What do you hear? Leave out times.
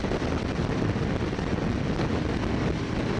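Aprilia Tuono motorcycle engine at road speed, its note rising under acceleration several times, with heavy wind noise on the microphone.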